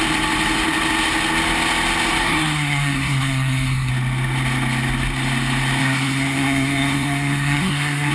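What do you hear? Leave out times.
Spec Racer Ford's engine heard from its open cockpit, running hard at racing speed.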